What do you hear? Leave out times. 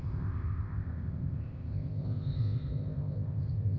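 Outdoor ambience.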